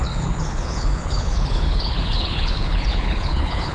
Hohenkammer, Germany - Trees and birds
In the woods, birds, Traffic Sound
11 May, ~16:00